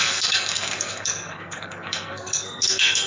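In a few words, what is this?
deep frying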